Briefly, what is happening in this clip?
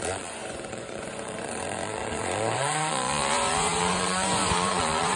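Echo CS-355T top-handle two-stroke chainsaw running at full throttle through pine, its pitch dipping and wavering under load.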